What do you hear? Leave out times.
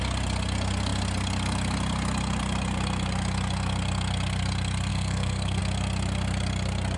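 Small 1930s crawler trail tractor's engine idling steadily.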